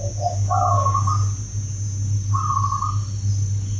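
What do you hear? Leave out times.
A bird calling several times.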